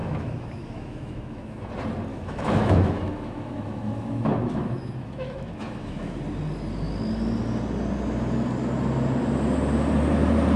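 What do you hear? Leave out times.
Mack automated side-loader garbage truck at work: its arm dumps carts into the hopper with several sharp bangs.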